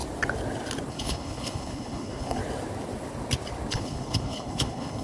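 Small hand trowel stabbing and scraping into grass turf and soil, digging to expose a buried sprinkler head: a scattered series of sharp clicks and crunches, the loudest about four seconds in.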